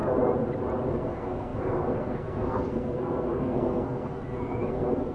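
Steady engine drone made of many even tones, holding a constant level. A faint short rising whistle comes about four and a half seconds in.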